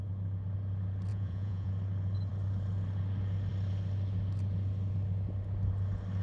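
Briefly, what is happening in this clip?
Case IH 7110 Magnum tractor's 8.3-litre six-cylinder diesel running steadily under load while pulling a 12-row Cyclo Air planter, a low drone that grows louder as the tractor approaches.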